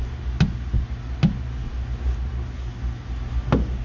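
A hard tint squeegee knocking against the truck's rear window glass as the film is squeegeed: three sharp knocks over a steady low hum.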